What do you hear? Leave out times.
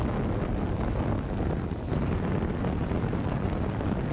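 Multirotor drone's motors and propellers running steadily, heard from the camera it carries: a loud rushing noise with a faint steady hum, and wind buffeting the microphone.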